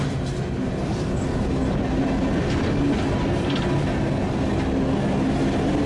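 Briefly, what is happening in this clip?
Empty CSX coal hopper cars rolling past at close range, their steel wheels rumbling and clattering steadily over the rail joints.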